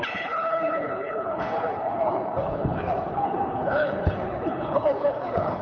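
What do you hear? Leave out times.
Practice noise echoing in a large indoor hall: many indistinct voices with scattered thuds of players hitting tackling dummies.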